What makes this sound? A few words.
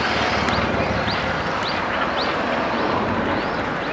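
bird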